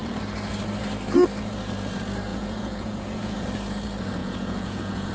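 Kubota BX compact tractor's small three-cylinder diesel engine running steadily, with a short rising squeak about one and a half seconds in.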